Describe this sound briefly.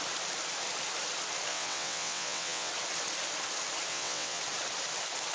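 Fast-flowing, muddy stream rushing over rocks: a steady, loud rush of white water.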